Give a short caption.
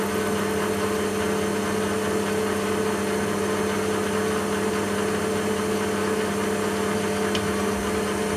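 Bernardo metal lathe running.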